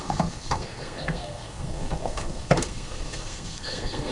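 Plastic clicks, knocks and scraping as the in-tank fuel pump module is worked up and out of the fuel tank through its access opening, with small squeaks of plastic and rubber gloves rubbing. A sharper click comes a little past the middle.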